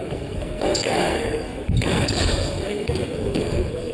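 Squash ball struck and hitting the court, a handful of sharp hits that echo off the walls over a few seconds.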